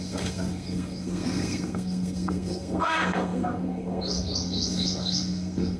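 A small bird chirping in quick runs of short high notes, about six a second, at the start and again from about four seconds in. A steady low hum runs underneath, and there is one short, louder, harsher sound about three seconds in.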